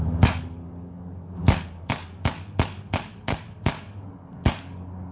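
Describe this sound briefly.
A BB gun firing about ten sharp snapping shots. There is a single shot.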